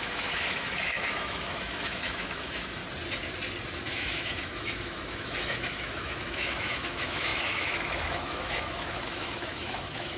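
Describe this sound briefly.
Motorised Lego trains running over plastic Lego track and switches, their wheels clicking and rattling over the rail joints in an uneven stream of small clicks.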